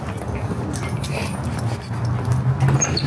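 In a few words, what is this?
dog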